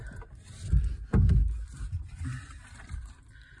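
Handling noise: a single dull thump about a second in, the loudest sound, with low rumbling just before it and faint knocks and rustles after.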